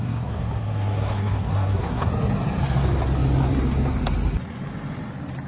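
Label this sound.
car engine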